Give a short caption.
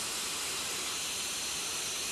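Steam hissing hard from the Royal Scot class 4-6-0 steam locomotive 46100, blowing out low around the front end by the cylinders.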